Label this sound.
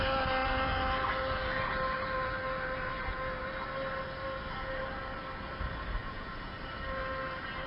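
model boat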